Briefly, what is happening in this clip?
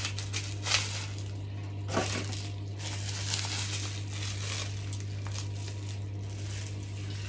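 Bubble wrap crinkling and crackling in fits and starts as a wrapped plastic container is unwrapped by hand, over a steady low hum.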